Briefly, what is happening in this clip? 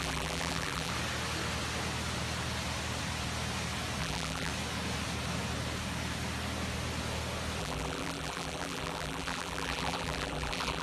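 Automatic tunnel car wash running: a steady rush of spraying and cascading water over a low, steady hum of the machinery's motors and pumps.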